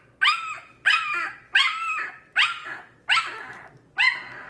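A two-week-old golden retriever–Rottweiler mix puppy crying: a steady string of about six high, yelping cries, each rising then falling in pitch, roughly one a second.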